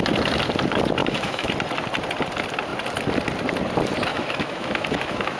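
Steel runners or blades travelling fast over rough ice: a continuous scraping rumble full of crackling clicks, with wind buffeting the microphone.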